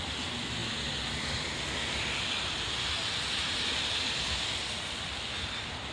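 Rainy-day street noise: a steady hiss of rain and traffic on wet roads, swelling from about two to five seconds in.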